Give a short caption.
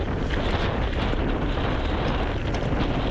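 Wind buffeting the microphone over the continuous crunch and rumble of mountain bike tyres rolling on a gravel track.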